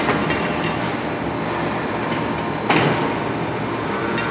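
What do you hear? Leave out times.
Heavy forging machine working a red-hot steel piece.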